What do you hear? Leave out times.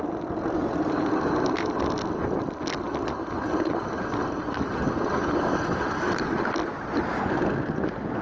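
Bicycle rolling on asphalt, heard through a bike-mounted camera: a steady tyre and road rumble, with a few sharp knocks as bumps jar the mount.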